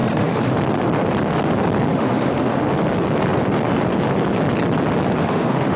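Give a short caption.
Electric multiple unit local train running at speed, heard from an open window: a loud, steady rush of wheels on the rails mixed with wind buffeting the microphone.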